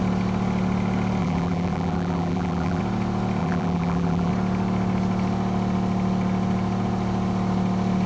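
Boat engine idling steadily, an even pitched drone that doesn't change.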